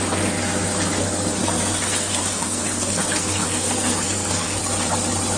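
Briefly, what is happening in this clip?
Water running steadily from a hand-held shower hose onto a dog's wet coat during a bath, with a low steady hum underneath.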